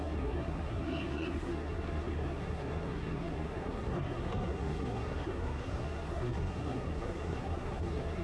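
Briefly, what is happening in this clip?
Running noise inside a Meitetsu 5000 series electric train: a steady low rumble of wheels on the rails.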